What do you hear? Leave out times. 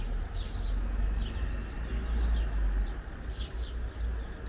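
Small birds chirping and twittering busily, over a steady low rumble.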